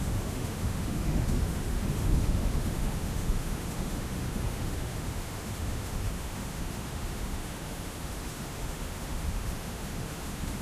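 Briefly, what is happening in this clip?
Steady rain with rolling thunder.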